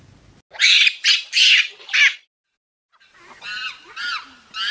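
Recorded monkey calls: four loud, high shrieks in quick succession, then a pause of about a second, then a run of shorter calls that slide up and down in pitch.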